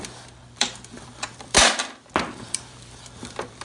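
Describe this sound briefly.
Heavy leather boots stomping on and kicking an old tube radio's cabinet, a long irregular series of sharp knocks and cracks.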